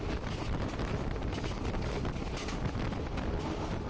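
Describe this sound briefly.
Wind buffeting the microphone at the open window of a moving passenger train, with the train's running noise underneath: a loud, steady rush with irregular gusts.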